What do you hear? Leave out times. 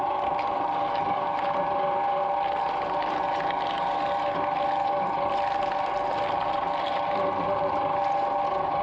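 Twin-shaft shredder running with a steady motor whine, its toothed cutter shafts chewing whole green papayas with scattered wet crunching.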